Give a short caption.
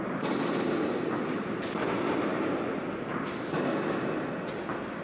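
Tennis rally on an indoor hard court.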